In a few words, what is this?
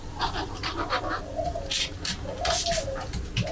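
pigeon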